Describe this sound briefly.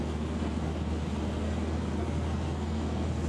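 Small propeller plane's engine and propeller running steadily in flight, heard loud from on board with rushing air.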